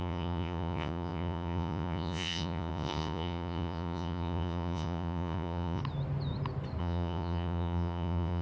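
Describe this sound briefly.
Tennis serves.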